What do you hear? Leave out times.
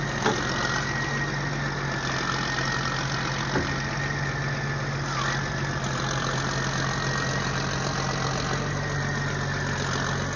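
John Deere 9400 four-wheel-drive tractor's Cummins N14 six-cylinder diesel idling steadily, with a constant high whine over the engine note.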